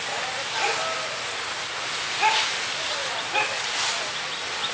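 Short, scattered animal calls, roughly one every second or so, over a steady outdoor hiss.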